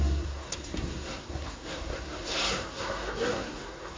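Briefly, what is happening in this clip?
A German Shepherd puppy and a young German Shepherd wrestling in play.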